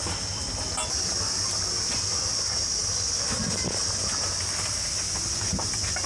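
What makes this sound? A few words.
insects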